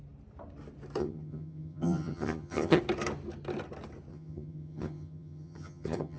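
Hand-handling noise on an aluminium wing fuel-tank assembly as a fuel hard line is bent by hand: scattered light clicks, taps and rubbing, busiest a couple of seconds in, over a steady low hum.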